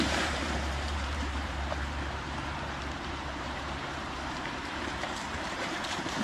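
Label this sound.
dog splash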